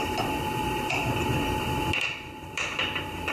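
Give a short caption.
Short metal clinks and knocks, about eight scattered through, as the change gears on a Sieg SC4 lathe's gear train are turned and handled and the gear nut is worked with an open-end wrench. Under them runs a steady electrical hum from the lathe with its power on.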